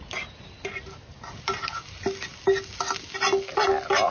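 A metal utensil clinking and scraping against frying pans over a campfire: about nine short taps, each with the same brief ringing note, coming quicker toward the end. Food sizzles faintly in the pan underneath.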